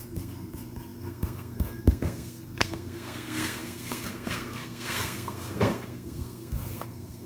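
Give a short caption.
Stylus writing and drawing lines on a tablet screen.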